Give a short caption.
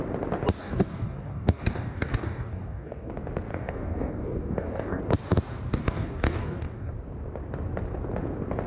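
Aerial fireworks display: a rapid, irregular run of sharp bangs from shells bursting, one after another, over a continuous low rumble.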